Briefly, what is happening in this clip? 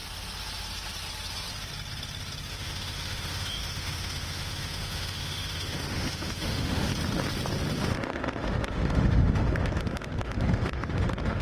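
Motor engine running steadily.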